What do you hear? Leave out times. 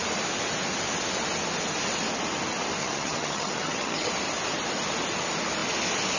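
Waterfall and the cascading mountain stream below it rushing over rocks: a steady, loud wash of falling water.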